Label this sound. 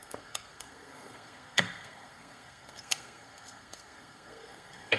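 fork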